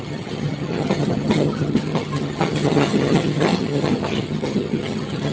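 Moving passenger train heard from aboard the coach: steel wheels clattering rapidly and irregularly on the rails over a steady low rumble, getting louder about a second in.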